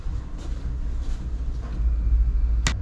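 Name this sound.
tableware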